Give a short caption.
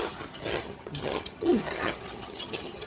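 People slurping noodles from porcelain bowls in a string of short sucking slurps, with chopsticks knocking against the bowls.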